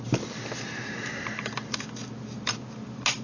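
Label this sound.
plastic handling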